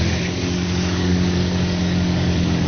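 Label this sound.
car engine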